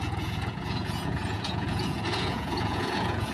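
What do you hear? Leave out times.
Mahindra Trakstar 540 tractor's diesel engine running steadily as it pulls a trolley loaded with mud across a field, coming closer.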